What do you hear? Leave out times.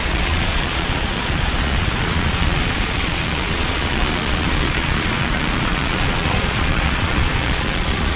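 Steady storm rain falling on a city street: a dense, even hiss, with traffic noise underneath.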